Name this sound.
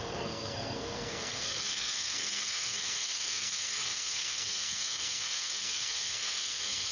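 steam locomotive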